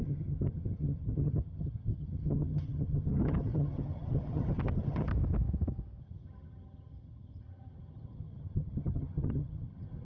Soundscapes > Urban
Wind and Bells on a Greek Island
Greek Island Wind and Bells- Tinos